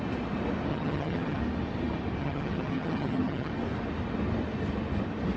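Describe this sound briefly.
Rajdhani Express LHB passenger coaches rolling past at speed: a steady rumble and rattle of wheels on the rails with a fast clatter over the rail joints.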